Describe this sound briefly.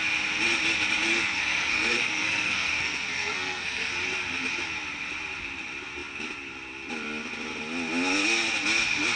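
Off-road enduro motorcycle engine being ridden hard along a rough trail, heard close from the bike itself.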